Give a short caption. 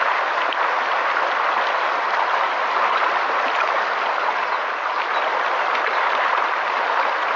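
Shallow, rocky stream running over stones, a steady, even rush of water with no letup.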